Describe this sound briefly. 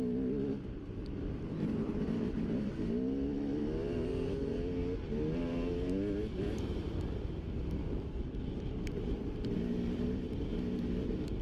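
Dirt bike engine running under load, its pitch climbing and dropping back again and again as the rider rolls on the throttle and shifts.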